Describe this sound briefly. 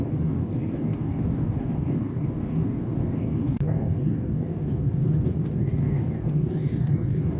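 Steady low rumble of a jet airliner's cabin in flight, heard from a passenger seat, with a few faint clicks.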